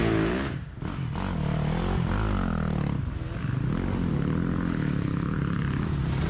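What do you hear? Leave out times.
Dirt bike engine revving up and down under constantly changing throttle.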